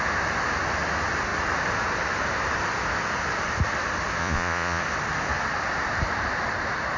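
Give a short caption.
Steady rushing of water pouring down the walls of the 9/11 Memorial's reflecting-pool waterfall.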